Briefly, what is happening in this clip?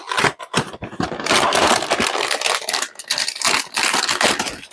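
A cardboard cereal box being torn open at the top and its plastic inner bag crinkled and pulled open, with a long stretch of rustling and tearing.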